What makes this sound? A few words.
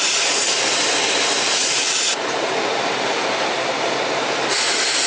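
airbrush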